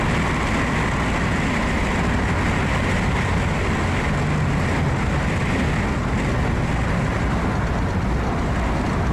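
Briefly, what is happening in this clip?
Steady wind and road noise in the open cabin of a 1949 Cadillac Series 62 convertible cruising at freeway speed with the top down.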